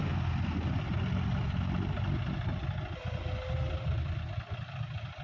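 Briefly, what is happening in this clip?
John Deere 5055E tractor's three-cylinder diesel engine running steadily as it comes down off a heap of earth hauling a loaded trolley.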